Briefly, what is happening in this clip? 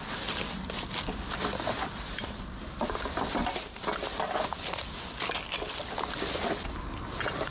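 Irregular clinks, crackles and rustles of litter being collected: a litter picker's grabber gripping cans, plastic bottles and wrappers off the grass and dropping them into a plastic rubbish bag.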